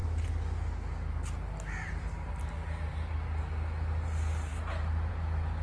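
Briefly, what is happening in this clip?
A steady low drone runs throughout, with a few short, faint bird calls over it.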